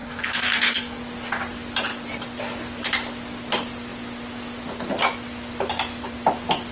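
Irregular clicks and short scrapes from an office chair's armrests being tightened by hand, their fasteners given a twist.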